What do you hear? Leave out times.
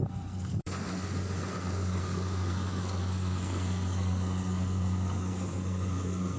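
Kubota rice combine harvester's diesel engine running steadily under load as it cuts and threshes rice, a loud continuous low hum.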